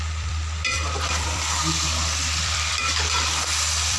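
Mixed vegetable curry sizzling in an aluminium pot while a metal ladle stirs it, with a sharp clink of the ladle against the pot about a second in and lighter scrapes after, over a steady low hum.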